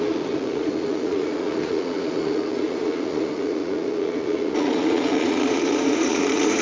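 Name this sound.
model locomotive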